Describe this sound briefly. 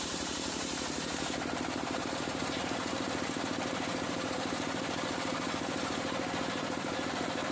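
Stationary diesel engine running steadily and driving a circular saw blade that rips medang timber lengthwise into beams.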